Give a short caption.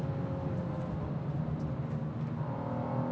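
2023 BMW M2's twin-turbo straight-six running hard under load from inside the cabin, revs rising and falling through the gears. A long pull climbs steadily.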